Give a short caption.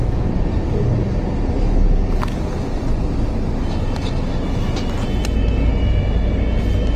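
Low engine and road rumble of a city bus heard from inside.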